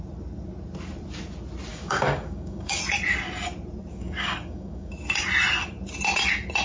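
A ceramic mug clinking and scraping as melted peanut butter is poured from it: several sharp clinks and short scrapes, starting about half a second in.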